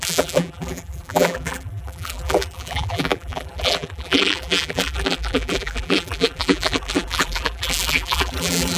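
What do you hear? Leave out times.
Metal scraper crunching and scraping through thick, snow-like frost build-up in a freezer, in a quick series of short sharp strokes, with some plastic sheeting crinkling among them.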